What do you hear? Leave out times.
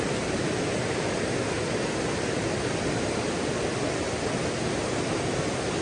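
Stream water flowing and rushing steadily, an even wash of sound without distinct splashes.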